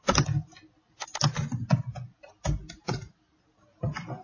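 Computer keyboard typing in about four short bursts of keystrokes, with brief pauses between them.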